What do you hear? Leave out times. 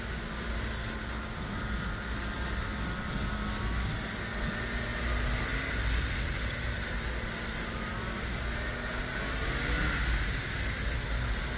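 Snowmobile engine running under way, its pitch rising and falling several times as the throttle changes, over a steady rush of noise.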